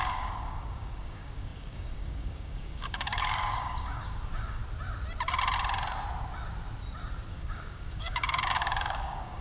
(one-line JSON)
{"title": "Grass Lake Sanctuary - Sandhill Cranes", "date": "2010-07-18 03:25:00", "description": "The call of a sandhill crane as it walked with its partner while eating cut grass at Grass Lake Sanctuary.\nWLD, Grass Lake Sanctuary, phonography, birds, sandhill cranes, Tom Mansell", "latitude": "42.24", "longitude": "-84.07", "altitude": "293", "timezone": "America/Detroit"}